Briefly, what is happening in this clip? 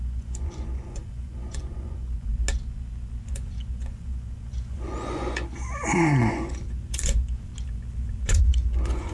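Lock pick and tension wrench working the pins of a pin-tumbler challenge lock: a string of sharp, irregular small metal clicks and scrapes as pins are set.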